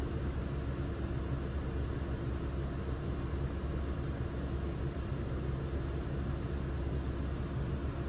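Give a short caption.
2007 New Flyer D35LFR transit bus heard from inside the cabin: its Cummins ISL straight-six diesel running with a steady low drone, the pitch holding level.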